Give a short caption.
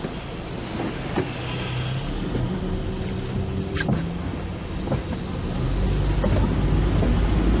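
Car heard from inside the cabin.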